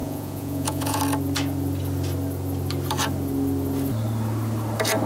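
A few light clicks and taps of an aluminium speed square, tape measure and pencil being set down and handled on a rough-cut 2x4 while it is marked, over a faint low steady hum. The sharpest click comes near the end.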